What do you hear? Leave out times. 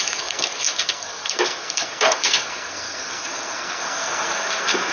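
Irregular plastic clicks and knocks as the wheel-arch fender liner and its clips are handled and pressed back into place, over a steady high hiss.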